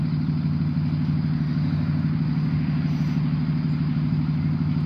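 School bus engine idling steadily at a stop, a constant low drone.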